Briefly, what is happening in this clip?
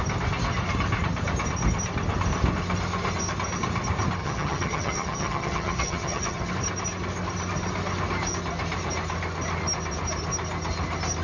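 Crawler bulldozer's diesel engine running steadily under work, with continuous metallic clatter.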